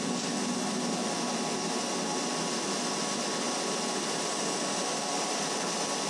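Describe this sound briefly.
Steady hiss with a constant electrical hum from the live nest-cam's outdoor microphone.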